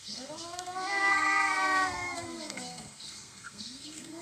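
Domestic cat caterwauling: a long, drawn-out yowl that rises and then sinks in pitch, with a second yowl starting near the end. This is the warning call of a territorial standoff between cats.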